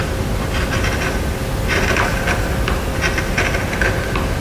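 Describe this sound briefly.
A carving gouge pushed by hand through oak, paring a carved leaf motif.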